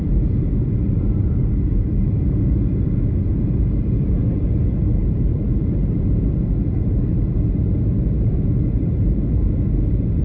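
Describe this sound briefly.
Steady cabin noise of a Boeing 737-500 on approach, heard at a window seat: an even, low rushing hum of its CFM56 engines and airflow.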